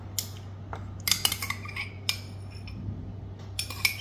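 A metal spoon clinking and scraping against glassware in a string of short, irregular clinks, with a cluster of them near the end, as a cup of yogurt is scooped out into a glass dish of flour.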